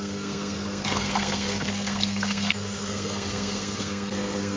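Food processor running with a steady motor hum as it mixes hot choux dough to let it cool and steam off. From about a second in to nearly three seconds a louder, wetter churning and clicking rides over the hum.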